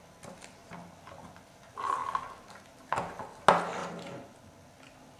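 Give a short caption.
LEGO bricks and plates clicking and clattering as they are pressed onto a model and handled, with a few sharp knocks.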